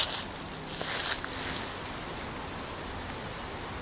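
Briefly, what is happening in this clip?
Footsteps crunching and rustling through dry fallen leaves, in irregular crackly strokes.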